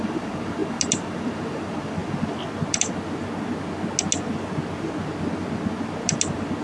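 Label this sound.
computer mouse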